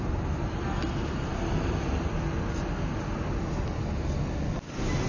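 Steady low background rumble with no distinct events, briefly dropping out about four and a half seconds in.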